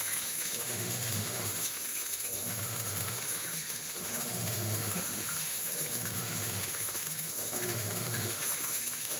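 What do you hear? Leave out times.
Electrolux LT12F top-loading washing machine agitating during its rinse cycle.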